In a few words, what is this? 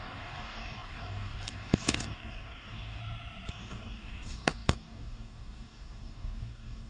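electric train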